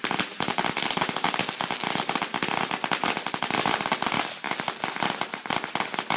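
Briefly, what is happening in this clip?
Firecrackers going off on the ground in a long unbroken run.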